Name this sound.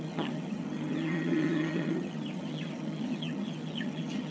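calf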